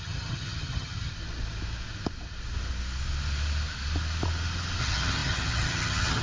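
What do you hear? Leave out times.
Off-road jeep's engine running steadily under load while it drives through shallow muddy water, over a constant rush of splashing water, with a few light knocks.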